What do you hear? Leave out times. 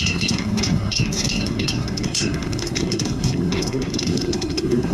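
Truck engine running steadily while driving along a bumpy dirt road.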